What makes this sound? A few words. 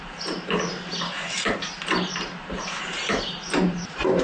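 hydraulic jack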